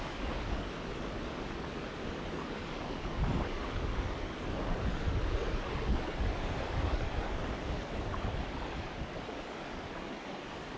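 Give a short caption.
Steady rush of water pouring over a small dam into the river below.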